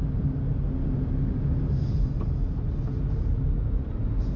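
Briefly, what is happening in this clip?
Daihatsu Mira Tocot's small three-cylinder engine and tyres giving a steady low rumble as the car drives along.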